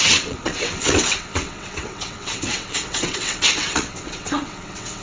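Puppies playing with their toys: a run of small irregular knocks, clatters and rustles.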